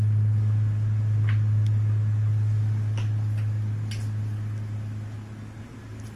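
A steady low electrical hum, dropping in level about five and a half seconds in, with a few faint small clicks.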